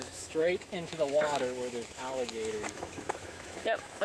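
People's voices talking indistinctly, quieter than close speech, with a short loud vocal burst near the end.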